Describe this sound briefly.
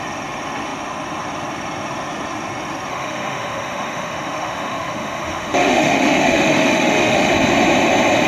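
Coleman Feather Stove 442 gasoline camp stove burner running steadily at full flame under a tin of cloth being charred.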